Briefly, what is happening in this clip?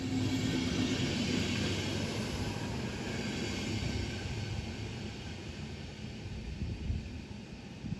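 DB Intercity passenger coaches rolling past at close range: a steady rumble of wheels on rail.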